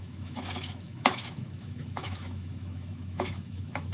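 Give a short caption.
Steel cleaver chopping fish on a wooden chopping board.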